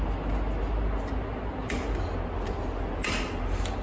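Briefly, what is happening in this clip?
A T-handle hex key clicking against the steel socket-head bolts of a cam-lock three-jaw lathe chuck as they are wound down gradually, drawing the chuck's back together.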